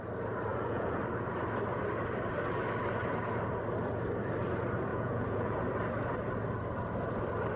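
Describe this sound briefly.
Miniature amusement-park train running along its track, a steady mechanical running noise of the locomotive and the cars' wheels on the rails.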